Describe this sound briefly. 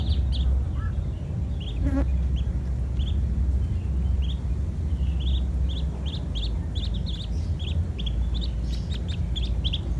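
Muscovy ducklings peeping: many short, high peeps in quick runs.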